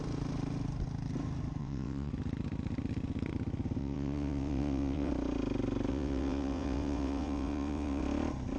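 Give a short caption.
Suzuki DR-Z400S's single-cylinder four-stroke engine running under way on a gravel track, its pitch rising and falling with the throttle, with scattered knocks as the bike rides over bumps and stones.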